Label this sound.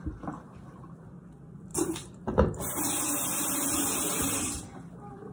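water tap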